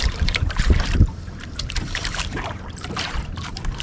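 Wind buffeting the microphone and water slapping against the hull of a small outrigger boat, with irregular knocks and splashes, most of them in the first second or so.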